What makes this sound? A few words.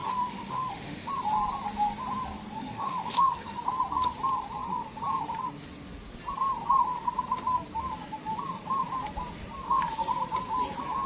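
zebra dove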